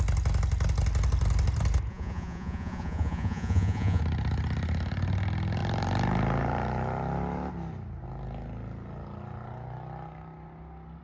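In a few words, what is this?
motorcycle engine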